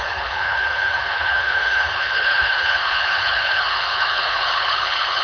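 HO-scale model electric locomotives running on sectional track: a steady whirring hiss of motors and wheels, with a thin high whine that fades out about two-thirds of the way through.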